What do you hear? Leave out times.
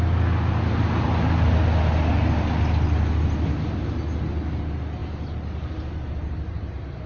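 Road traffic passing.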